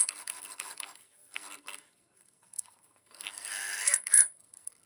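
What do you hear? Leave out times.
Cordless drill boring into a pine workbench leg in several short bursts.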